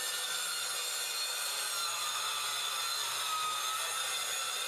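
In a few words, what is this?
circular saw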